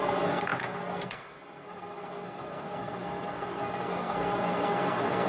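Lathe running with a steady hum and whine, with a few sharp clicks about half a second in. Near the end the cutting tool meets the end of the spinning clear plastic rod and cuts with a high-pitched squeal.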